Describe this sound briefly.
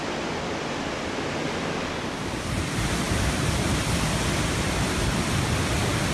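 Rushing river rapids, a steady wash of whitewater noise mixed with wind on the microphone.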